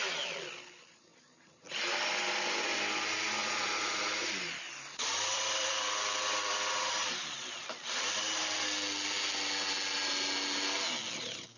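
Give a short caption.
Corded electric jigsaw (Sumikura SU1801) cutting curved shapes in a wooden board: a steady motor whine whose pitch wavers as the blade works through the curves. It comes in several runs, broken by abrupt short stops.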